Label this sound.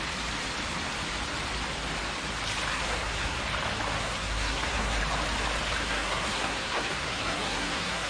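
fish splashing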